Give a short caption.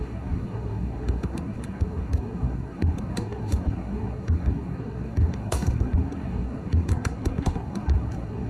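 Typing on a computer keyboard: irregular key clicks in short quick runs, over a faint steady hum.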